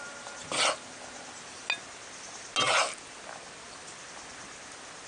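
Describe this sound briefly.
Wooden spatula scraping and knocking in a metal pan of bulgur pilaf as it is scooped and served onto glass plates.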